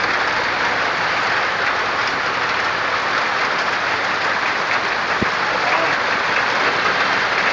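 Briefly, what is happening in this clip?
Heavy rain falling steadily as an even hiss on a standing-seam metal roof and wet pavement.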